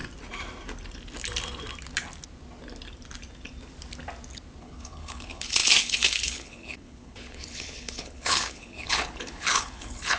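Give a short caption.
Close-miked crunching and chewing of crispy fried chicken, the crackling bites coming in bursts, with light clinks of metal chopsticks against the steel dipping bowl.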